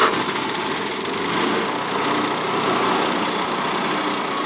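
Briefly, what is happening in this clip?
Sawmill running: its engine and saw going steadily.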